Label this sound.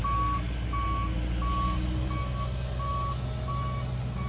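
reversing alarm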